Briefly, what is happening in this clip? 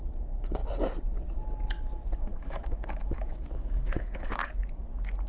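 Close-up eating of a crab: shell cracking and being pulled apart by hand, with biting and chewing of the meat, heard as an irregular string of short crunches and clicks over a steady low hum.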